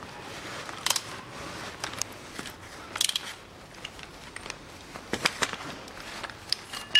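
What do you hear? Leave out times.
Ratchet clicking and metal-on-metal clinks as a gear puller's screw is wound in to draw the worn rear bearing off a manual gearbox input shaft. Irregular sharp clicks throughout, with a short bright metallic ring.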